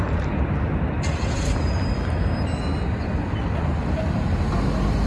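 Steady low rumble of a car's engine running nearby, with one short high chirp just after the start.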